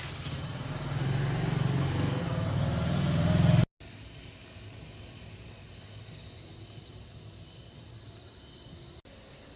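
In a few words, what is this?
crickets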